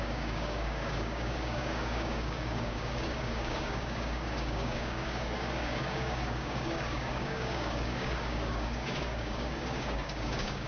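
Ursus 914 tractor's diesel engine running steadily under heavy load while pulling a disc harrow through fallow ground, heard from inside the cab. A few sharp knocks and rattles come through near the end.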